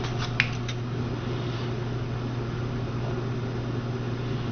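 Steady low hum of machine-shop background noise, with a few faint clicks in the first second as the polished steel rod is handled and taken out of the lathe chuck.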